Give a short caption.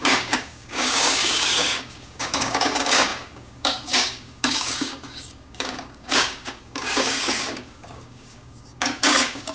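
Plastic LEGO bricks being handled and pressed together: an irregular run of short clicks and clatters.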